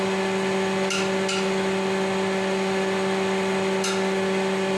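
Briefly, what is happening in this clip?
Tektronix TDS754D oscilloscope running while it reboots through its self-test: a steady hum with a few faint clicks.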